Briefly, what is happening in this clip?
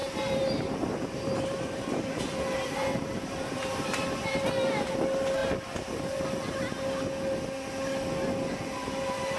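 Balloon-race amusement ride in motion: the ride's machinery running with a steady hum over a rough rushing rumble, with faint voices mixed in.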